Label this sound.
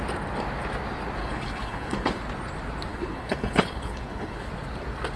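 wooden drawers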